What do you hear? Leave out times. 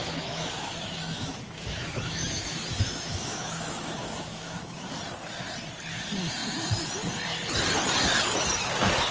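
Several radio-controlled off-road buggies racing on a dirt track: the motors whine, rising and falling in pitch as they speed up and slow, over the scrabble of tyres on loose dirt.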